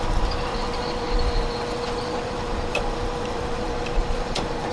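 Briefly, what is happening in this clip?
Rooftop air-conditioning equipment running with a steady hum over a low rumble, with a few sharp clicks later on.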